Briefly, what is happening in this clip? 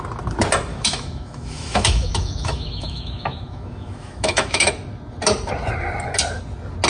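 Irregular sharp metallic clicks and clinks, some single and some in quick clusters of three or four, from hands and tools working at a floor jack under a car.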